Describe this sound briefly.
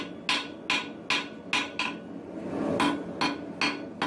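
Blacksmith's hand hammer striking a red-hot steel bar on a steel-plate anvil, forging a set down in the stock.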